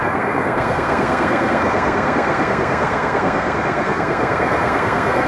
La Galaube-Tarn 81-France / Conspiracy And Crash/Lab01/Install+capt. sonores/Isio4 <++
CONSPIRACY AND CRASH0809022008
>CAPTATIONS SONORES DES FREQ.RADIO AM/ FLUX ALEATOIRE
>ANTENNE RELAI BASE MILITAIRE/
SOUS MARIN/FRANCE
INSTALLATION>
14 February 2008, 10:00